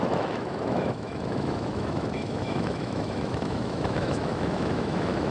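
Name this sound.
vehicle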